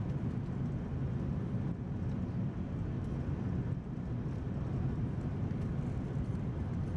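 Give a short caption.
Steady cabin noise of an Airbus A330-300 on approach: its Rolls-Royce Trent 700 turbofans and the rushing air, heavy and low, heard from a seat beside the wing.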